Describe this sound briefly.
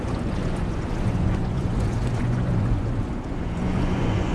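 Oil products tanker under way close by: a steady low hum from the ship with the rush of water along its bow, mixed with the wash of the sea.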